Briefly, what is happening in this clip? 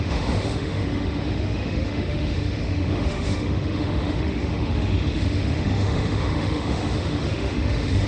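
Freight train autorack cars rolling past close by: a steady rumble of steel wheels on rail, with wheel clicks now and then.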